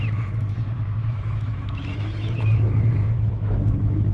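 Boat's outboard motor running steadily, a constant low hum.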